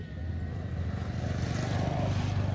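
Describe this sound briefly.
A steady low rumble runs throughout.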